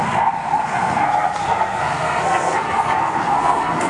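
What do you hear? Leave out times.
Blue Angels F/A-18 Hornet jet roar as the aircraft passes overhead: a loud, steady rushing noise that slowly falls in pitch.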